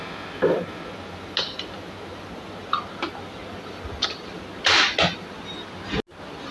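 Scattered light taps and knocks of hands and rolled dough on a floured countertop, the loudest two a little past halfway as the rolled dough sheet is flipped and laid back down.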